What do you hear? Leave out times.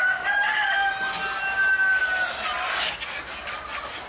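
A flock of Sonali parent-stock chickens clucking and calling.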